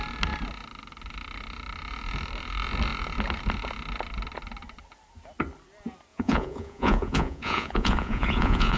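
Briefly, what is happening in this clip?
A few sharp clicks and knocks.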